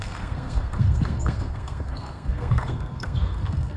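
Table tennis rally: the celluloid-type ball clicks repeatedly off bats and table, with short high squeaks of shoes on the hall floor.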